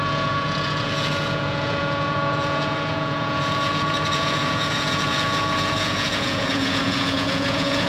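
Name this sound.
truck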